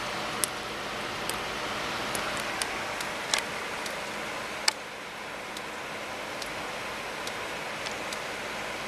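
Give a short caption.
Steady rain falling, with a few sharp ticks of water dripping from a roof leak.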